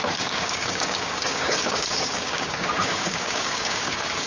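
Engine coolant dripping and spattering out of the disconnected lower radiator hose connection in a pattering of irregular drops.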